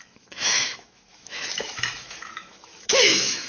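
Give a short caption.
A fork clinking and scraping against a plate of food in irregular bursts, with a few louder clatters scattered through.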